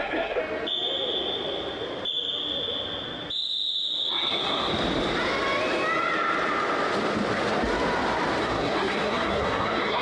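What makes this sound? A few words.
crowd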